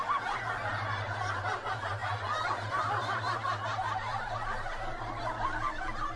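A crowd of many people laughing at once, steady and continuous, with a low hum underneath.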